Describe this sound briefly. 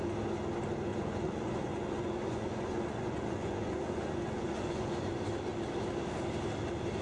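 Trains rolling slowly past, including a narrow-gauge steam locomotive hauling small four-wheeled carriages, wheels clicking over the rail joints.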